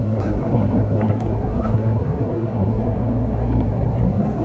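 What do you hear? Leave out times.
Steady drone of a bus engine heard from inside the moving bus, with clusters of short rattles and clicks now and then.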